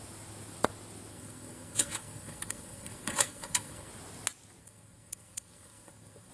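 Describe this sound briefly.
Wood campfire crackling, with sharp, irregular snaps and pops over a steady high hiss.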